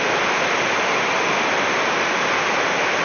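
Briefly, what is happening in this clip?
A loud, steady rushing hiss that never changes, with no knocks or clicks in it.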